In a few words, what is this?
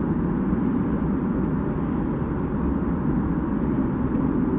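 rumble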